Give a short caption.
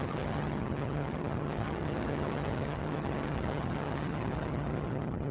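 Heavy wind rushing over the microphone of a motorcycle riding at speed, with the Bajaj Pulsar 180's single-cylinder engine running underneath.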